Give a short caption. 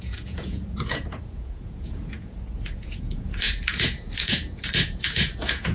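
Small handheld butane torch.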